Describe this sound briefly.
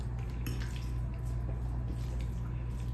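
A fork clicking and scraping now and then in a bowl of food, a few faint clicks, over a steady low hum.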